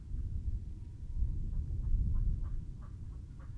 Chapel Fields, Helperthorpe, Malton, UK - moving away thunderstorm ...
moving away thunderstorm ... xlr SASS on tripod to Zoom H6 ... dogs ... ducks ... voices in the background ...
26 June 2020, 23:04